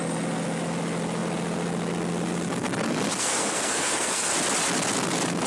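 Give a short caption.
Tipper truck's diesel engine running under way at road speed, a steady engine note that shifts slightly a few times.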